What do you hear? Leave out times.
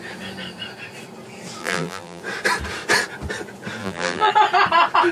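People laughing hard and breathlessly.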